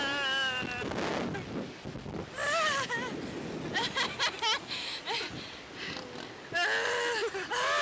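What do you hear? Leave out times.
Two riders on a slingshot reverse-bungee ride screaming and yelling as it launches and flips them, the cries high and wavering, one after another.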